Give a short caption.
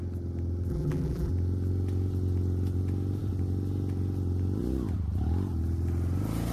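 Chinese 250cc single-cylinder ATV engine running as the quad is ridden, its pitch rising and falling several times with the throttle.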